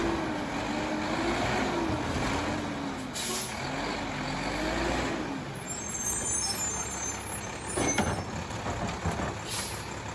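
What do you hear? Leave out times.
Mack LEU garbage truck's diesel engine being revved hard, its pitch rising and falling in several long swells while the McNeilus side-loader's hydraulic arm and packer work. There are several short sharp hisses and knocks in between.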